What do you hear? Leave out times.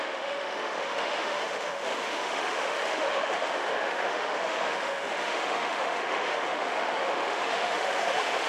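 Container freight train hauled by an EH200 electric locomotive rolling past, a steady noise of steel wheels running on the rails.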